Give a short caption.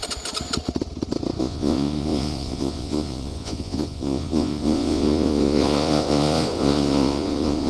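Quad (ATV) engine revving hard under load as it climbs a steep dirt slope on a tow strap.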